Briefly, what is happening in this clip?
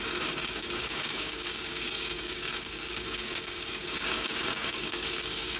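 Electric arc welding: the arc crackling and sizzling steadily in a dense stream of fine pops, with a faint steady hum underneath.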